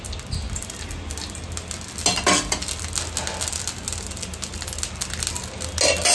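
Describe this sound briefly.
Dosa batter cooking on a flat iron tawa over a gas burner: a faint sizzle over a low steady hum, broken by occasional sharp metal clinks of pans and utensils.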